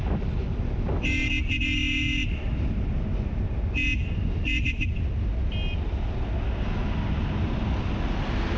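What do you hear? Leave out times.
Steady wind and engine rumble of a motorcycle riding along a highway, with a vehicle horn honking several times.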